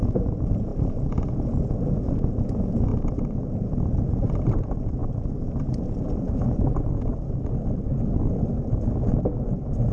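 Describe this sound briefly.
Wind rumbling on an action camera's microphone while a mountain bike rolls over a dirt and gravel track, with the tyres' rumble and small rattles and knocks from the bike.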